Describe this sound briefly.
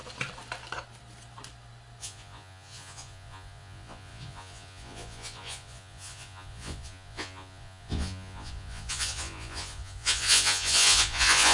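Trading cards handled with scattered light clicks and taps.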